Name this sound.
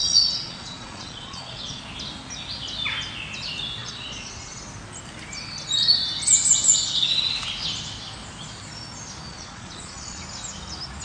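bird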